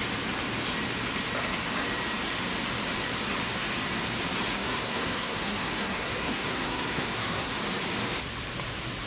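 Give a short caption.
Steady rolling and whirring of several model trains running on a layout's track, a continuous hiss-like rattle of small wheels on rails and small motors.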